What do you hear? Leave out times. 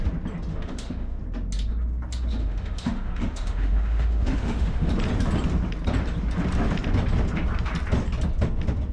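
A vehicle driving over rough ground: a constant deep rumble under dense rattling and clattering.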